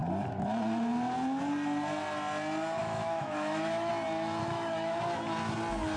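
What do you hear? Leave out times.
BMW E30 rally car's engine revving hard during a burnout, with the rear tyres spinning and squealing.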